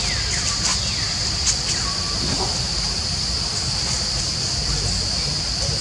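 Steady high-pitched insect drone of forest ambience, with a couple of short falling calls in the first two seconds over a low rumble.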